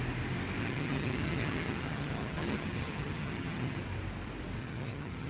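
A city bus's diesel engine running close by as it moves past, a steady low hum over general traffic noise.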